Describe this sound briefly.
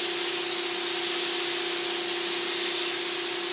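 Gravity-feed spray gun hissing steadily as it sprays paint onto a CNC-cut MDF panel, with a steady hum underneath.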